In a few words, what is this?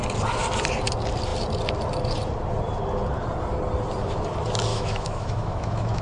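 background rumble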